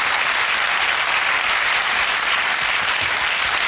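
Studio audience applauding steadily in a dense, even clatter of many hands clapping, welcoming a guest.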